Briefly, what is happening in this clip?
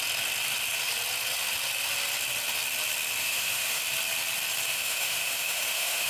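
Two Lego XL motors driving a multi-stage plastic gear train at high speed: a steady whirr of meshing gears that starts at once.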